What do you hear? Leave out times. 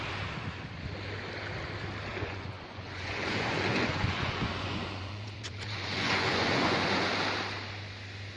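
Small waves breaking and washing up a sandy beach.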